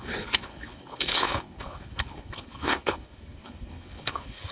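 A man chewing food with his mouth close to the microphone: irregular short mouth clicks and smacks.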